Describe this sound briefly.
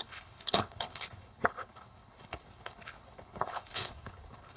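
Irregular small clicks and taps of a hobby knife on a plastic cutting mat.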